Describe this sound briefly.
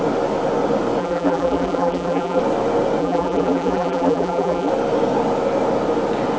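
Steady background hum and hiss of room noise, even throughout, with no distinct events.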